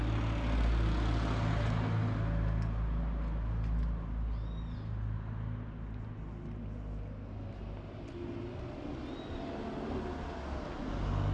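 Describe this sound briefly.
A motor vehicle passes close by on the street.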